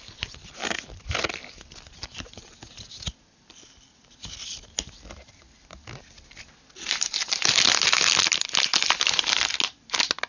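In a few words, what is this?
plastic wrapper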